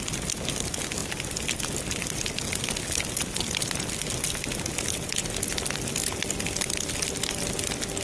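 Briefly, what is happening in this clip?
Wood fire crackling: sharp irregular pops and snaps of burning logs over a soft steady hiss.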